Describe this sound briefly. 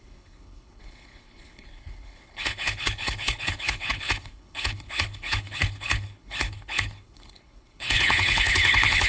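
Airsoft rifle firing on full auto.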